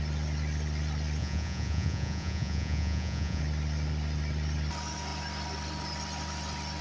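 Large Cummins diesel generator engine running steadily and hard, its turbocharger and exhaust glowing red hot. About two-thirds of the way in, the deep exhaust tone abruptly drops and a steady high whine comes in.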